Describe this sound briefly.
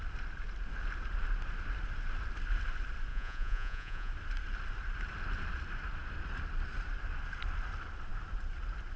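Wind buffeting the microphone over the steady rush of water along the hulls of a Hobie Tandem Island sailing trimaran under sail.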